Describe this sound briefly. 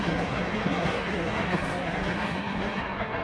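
Freight train of covered hopper cars rolling past on the rails, a steady rumble of wheels on track.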